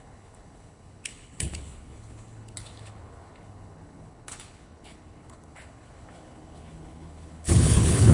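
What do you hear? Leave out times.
Aerosol deodorant spray blasted into a flame and catching as a fireball.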